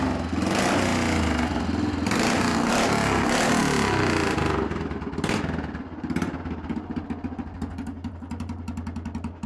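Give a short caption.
1983 Royal Enfield 350 single-cylinder four-stroke engine on a direct exhaust with the silencer removed, very loud.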